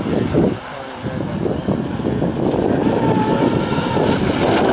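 Brushless RC speedboat's motor running as the boat planes across the water at speed, with wind buffeting the microphone.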